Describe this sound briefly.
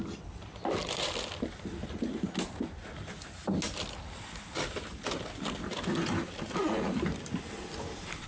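Plastic carrier bag rustling and crinkling, with irregular knocks and clicks from hands and a fish being handled.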